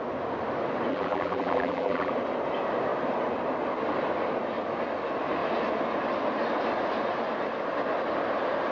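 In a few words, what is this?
train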